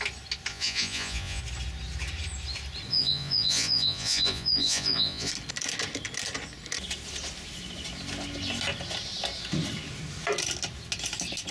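Light metallic clicks, taps and knocks as a carburettor is fitted by hand to a small engine and its cables and fuel hose are hooked up. A short run of about six quick high chirps sounds about three to five seconds in.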